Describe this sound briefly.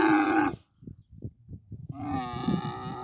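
Dromedary camels calling during mating.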